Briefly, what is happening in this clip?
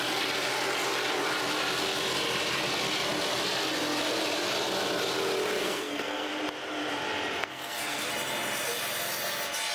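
Jigsaw cutting continuously through a pressed ski blank (top sheet, core and base), sawing out the ski's outline.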